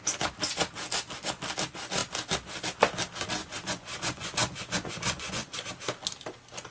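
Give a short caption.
Small hand tool cutting and scraping at burnt, melted foam on a foam RC flying wing: a fast, irregular run of small crackling scrapes and clicks.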